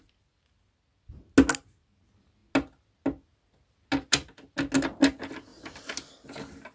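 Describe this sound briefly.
Screwdriver turning out the mounting screws of a speaker woofer in a plastic cabinet: irregular clicks, knocks and scrapes of metal on metal and plastic, coming in clusters with short pauses.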